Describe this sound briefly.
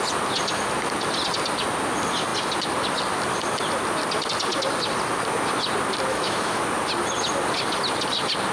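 Small birds chirping, with short, high notes scattered throughout over a steady background noise.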